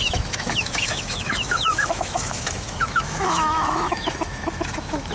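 Silkie chickens clucking and peeping: many short, high, falling peeps throughout, with a longer, lower wavering cluck about three seconds in.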